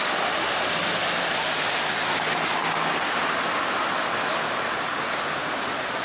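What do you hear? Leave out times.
Street traffic: cars passing slowly, a steady hiss of tyres and engines.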